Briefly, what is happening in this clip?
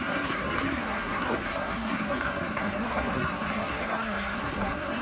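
Shallow water rushing steadily over granite blocks in a stone channel.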